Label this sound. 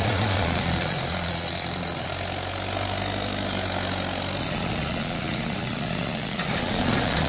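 tractor engine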